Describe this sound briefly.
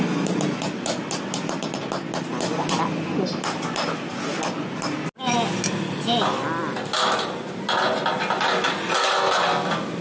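Small metal clinks and knocks of steel roller parts being handled: bearing wheels, washers and a steel shaft for a folding door's track roller being fitted together, in short irregular clicks.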